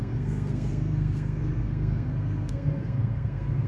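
A steady low rumble, like a running machine or background engine noise, continuing without a break.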